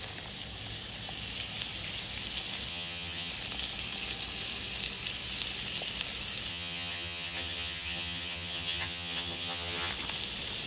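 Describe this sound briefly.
Egg and ground-beef patty sizzling steadily on the hot plate of a mini waffle maker, with scattered small pops.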